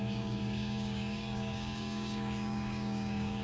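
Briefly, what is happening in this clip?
Off-road vehicle engine running hard at high, nearly steady revs.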